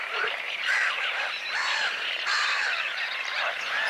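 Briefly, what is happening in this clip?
Spring wetland chorus of frogs and birds: fast pulsed trills and chirps overlap throughout.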